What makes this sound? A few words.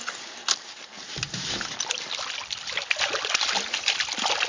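fish splashing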